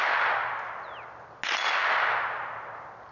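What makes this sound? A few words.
steel target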